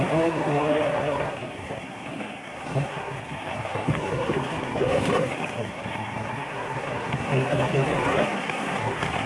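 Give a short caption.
Heavy truck engine working hard as the truck churns through slush and icy water, its pitch rising and falling with the throttle.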